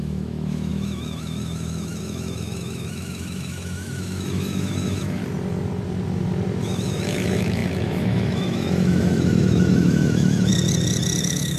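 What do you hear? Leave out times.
Electric motors and gearboxes of RC scale crawler trucks whining as they climb a steep dirt slope.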